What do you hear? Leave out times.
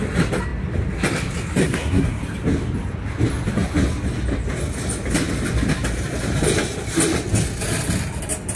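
Freight cars of a Norfolk Southern train rolling past.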